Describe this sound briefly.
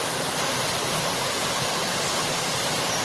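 Shallow stream spilling over the breached masonry of a broken anicut (check dam) and rocks in a small cascade: a steady, even rush of water.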